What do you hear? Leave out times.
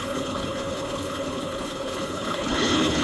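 Honda Gold Wing flat-six motorcycle engines running steadily at parking-lot speed, with small rises and falls in pitch.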